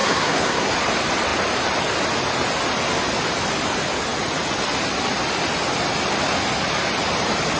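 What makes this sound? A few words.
river rapids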